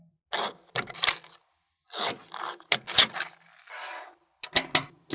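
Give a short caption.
Small magnetic metal balls clicking and scraping against each other as rows of them are snapped together and pushed into place by hand.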